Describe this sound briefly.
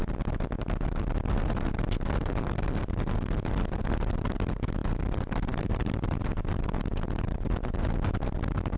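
Air-cooled 3.0-litre flat-six engine of a 1981 Porsche 911SC running at speed, heard loud and steady from inside the car's cabin.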